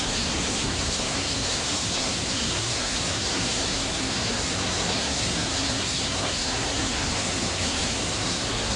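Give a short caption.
Typhoon-force wind and driving rain: a loud, steady rushing noise with no let-up.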